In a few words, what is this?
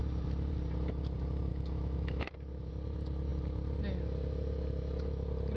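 motorcycle engine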